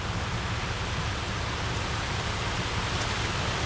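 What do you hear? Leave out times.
Four-wheel-drive vehicle running along an off-road track.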